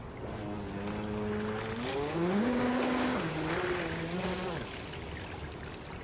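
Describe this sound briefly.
Brushless electric motor of a radio-controlled Turbo Vee II racing boat whining as it runs on the water.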